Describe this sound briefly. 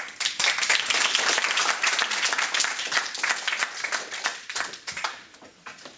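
Audience applauding.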